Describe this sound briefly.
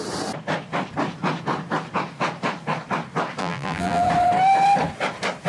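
Steam locomotives working under steam, their exhaust chuffing in even beats, in several recordings that cut one into the next.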